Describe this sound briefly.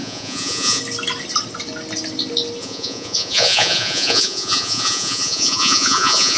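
Hot water poured from a steel kettle into a steel tumbler, glass after glass, splashing as each glass fills. The water is being measured into a pressure cooker of rice.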